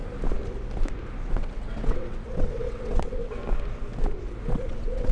Sound effects > Human sounds and actions
250607 06h05 Albi Rue Mariès - Walking to the Cathedral
Subject : Walking towards the cathedral from Rue Mariès in Albi. Date YMD : 2025 06 07 (Saturday). Early morning. Time = 06h05 Location : Albi 81000 Tarn Occitanie France. Hardware : Tascam FR-AV2, Rode NT5 with WS8 windshield. Had a pouch with the recorder, cables up my sleeve and mic in hand. Weather : Grey sky. Little to no wind, comfy temperature. Processing : Trimmed in Audacity. Other edits like filter, denoise etc… In the sound’s metadata. Notes : An early morning sound exploration trip. I heard a traffic light button a few days earlier and wanted to record it in a calmer environment.
81000, Albi, City, Early-morning, FR-AV2, hand-held, handheld, morning, Occitanie, Rode, Saturday, Single-mic-mono, Tarn, Tascam, urbain, walk